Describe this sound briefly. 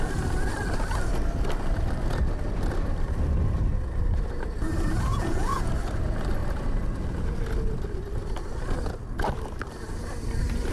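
Razor electric bike riding over a trail.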